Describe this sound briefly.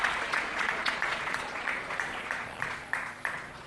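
Audience applause.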